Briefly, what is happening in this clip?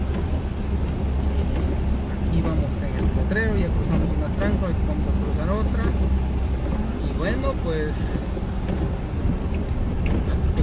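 A vehicle's engine running steadily as it drives along a wet dirt road, with the low rumble of engine and road noise heard from inside the cab and rain on the windshield.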